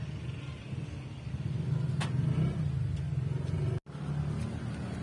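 Steady low mechanical rumble of a running motor, a little louder in the middle, cut off for an instant about three and a half seconds in, then resuming.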